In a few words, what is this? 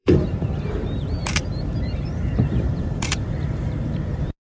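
camera shutter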